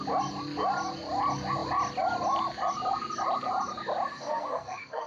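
A dense chorus of many overlapping animal calls, each short and quickly rising, over a steady high whine and a high tick about twice a second; it fades out near the end.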